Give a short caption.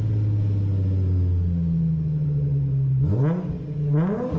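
Holden VY Calais's Ecotec V6 idling through a freshly built custom 3-inch exhaust with a hotdog muffler and resonator. The throttle is blipped several times, each rev rising and falling quickly.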